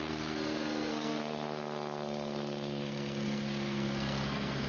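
Curtiss Standard biplane's piston engine and propeller at climb power just after takeoff, passing close by, its pitch falling steadily as it flies past and away.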